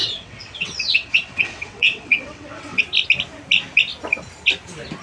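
Young chickens peeping: a faint, irregular string of short, high chirps, several sliding down in pitch.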